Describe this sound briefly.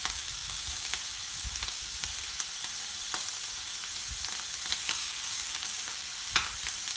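Bacon strips sizzling as they fry in a pan.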